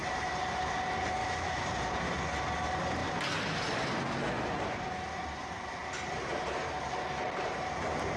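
Tilghman Wheelabrator shot-blasting machine running: a steady mechanical rumble with a held whine, and a loud hiss lasting about half a second about three seconds in.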